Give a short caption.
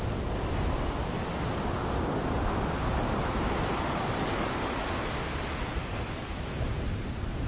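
Ocean surf breaking and washing up the beach, swelling and easing as each wave comes in, with wind rumbling on the microphone.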